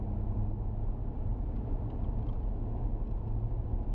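Rally car's engine running steadily at speed with tyre and road noise, heard from inside the cabin.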